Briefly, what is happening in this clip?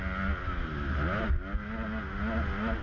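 Motocross motorcycle engine at race pace, heard close from the rider's helmet, its pitch rising and falling again and again as the throttle opens and shuts and the gears change.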